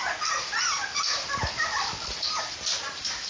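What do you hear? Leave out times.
A litter of two-and-a-half-week-old puppies squeaking and whimpering: many short, high squeaks overlapping one another, with a few sharp clicks.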